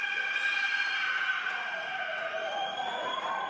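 Live rock band holding one long high note at a steady pitch, which bends downward about two and a half seconds in.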